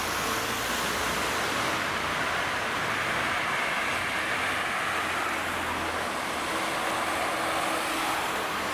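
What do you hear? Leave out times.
City street traffic: Mercedes-Benz Citaro city buses and cars driving past, engines running and tyres on the road.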